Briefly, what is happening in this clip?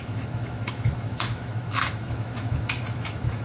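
Close-miked eating mouth sounds.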